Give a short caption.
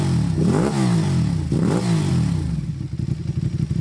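Ducati Panigale V2's twin-cylinder engine through an Akrapovic titanium exhaust.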